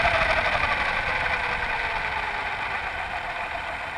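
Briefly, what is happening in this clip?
Align 700E electric RC helicopter's motor and rotor spinning down after landing: a whine falling slowly in pitch and fading away.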